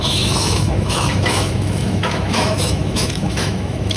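Irregular crisp crackles and crunches of packaged snacks being handled and eaten, over a steady low background hum.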